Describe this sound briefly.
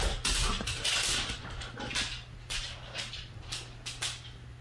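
Husky dogs moving about and playing.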